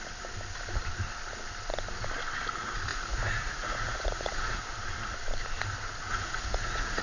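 Rushing of a swollen river in flood, with the splashes and small knocks of canoe paddle strokes, over an uneven low rumble of wind on the microphone.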